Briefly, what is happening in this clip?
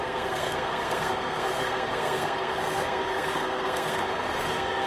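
Radial drill spindle running with a 2-inch Criterion-style boring head and high-speed-steel single-point bit boring through a metal hole.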